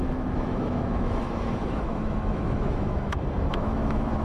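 Yamaha MT-15's single-cylinder engine and wind rush heard from the riding position as the bike slows and is shifted down from fourth to third gear; the engine note drifts lower. Two sharp clicks come about three seconds in.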